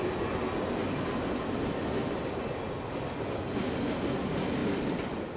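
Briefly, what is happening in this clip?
Amtrak passenger cars rolling past as the train pulls out.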